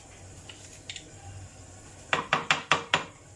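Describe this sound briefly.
A metal spoon clinking against a glass blender jug as spoonfuls of sugar are tipped in.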